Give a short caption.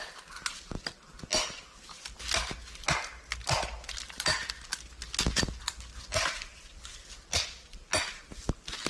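Hatchet chopping into a green wooden pole.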